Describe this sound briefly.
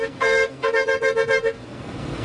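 Bus horn honking.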